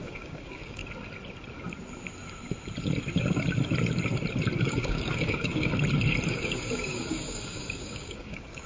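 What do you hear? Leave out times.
Scuba diver breathing through a regulator underwater: a hissing inhale alternates with a burst of bubbling on each exhale, about three slow breaths. Heard through the camera housing.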